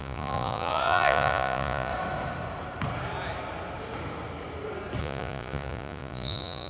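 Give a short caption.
Indoor volleyball being played in a large echoing gym: repeated sharp slaps of hands and forearms on the ball, mixed with players' shouted calls.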